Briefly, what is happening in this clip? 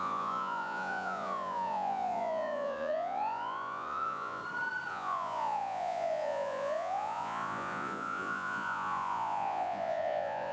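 Several fire engine sirens wailing at once, their rising and falling pitches overlapping out of step.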